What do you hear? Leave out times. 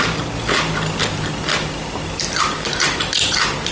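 A person chewing a mouthful of fresh cucumber from a vegetable salad, close to the microphone: irregular small crunches and wet mouth clicks.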